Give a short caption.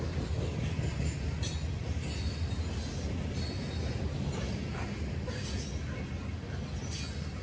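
CSX covered hopper cars rolling past on the rails: a steady low rumble of wheels on track.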